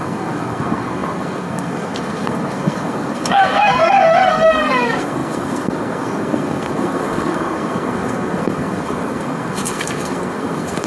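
A rooster crows once, about three and a half seconds in: one call of about a second and a half that ends in a falling tail. A few faint clicks come near the end.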